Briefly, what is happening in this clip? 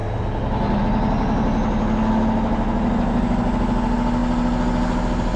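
1971 Peterbilt 359's diesel engine heard from inside the cab while driving.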